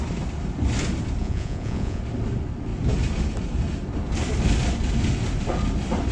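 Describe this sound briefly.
Train in motion, heard from inside the carriage: a steady low rumble of wheels on the track, with a few brief clatters and rattles.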